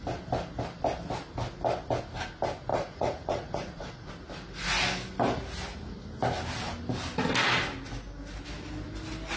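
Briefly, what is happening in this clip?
Knife cutting a rope of potato gnocchi dough on a wooden board.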